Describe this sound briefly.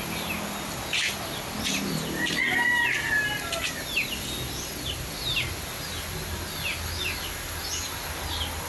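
Small birds chirping.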